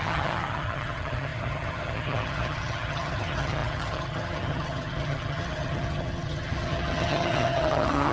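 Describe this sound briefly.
Wind buffeting the microphone with a steady low rumble while riding along a road, with road noise swelling and fading several times.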